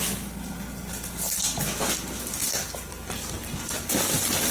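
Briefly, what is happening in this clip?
Kittens pouncing on and scrambling in a fabric play tunnel.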